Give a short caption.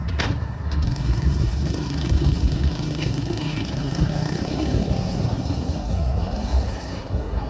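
Tao Tao 125cc ATV's single-cylinder four-stroke engine pulling away under throttle.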